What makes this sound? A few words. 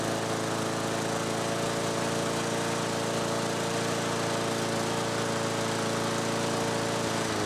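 lawn mower engine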